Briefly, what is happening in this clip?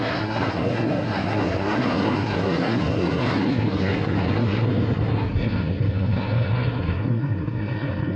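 Boeing 767's twin jet engines at climb power as it climbs out after take-off and passes overhead, growing steadily louder over the first two thirds and staying loud. A faint whistle falls in pitch as it goes over.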